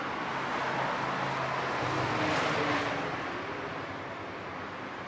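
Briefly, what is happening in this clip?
Road traffic going by: the rush of passing cars swells and fades several times.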